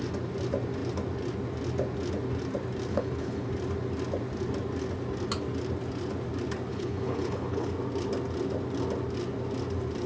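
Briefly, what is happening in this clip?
Washing machine running: a steady low hum with faint, regularly spaced ticks.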